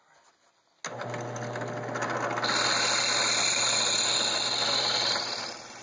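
Drill press running, its twist bit boring into the end grain of a wooden dowel: a steady motor hum with a rough cutting noise that starts suddenly about half a second in. A high whine joins in the middle for about three seconds.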